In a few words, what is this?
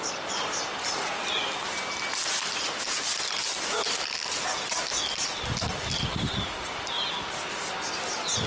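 bird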